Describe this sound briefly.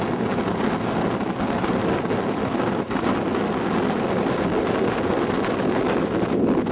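Strong wind buffeting the camera microphone: a steady, loud, low rushing with no let-up.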